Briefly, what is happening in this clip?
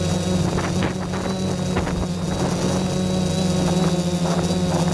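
Quadcopter drone's electric motors and propellers running with a steady hum as it climbs, heard up close from the camera mounted on the drone.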